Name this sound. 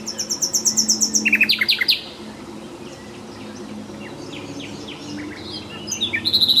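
bird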